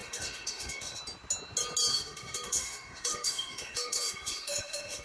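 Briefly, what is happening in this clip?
Cowbell on a grazing cow's leather collar clanking and ringing irregularly as the cow moves its head.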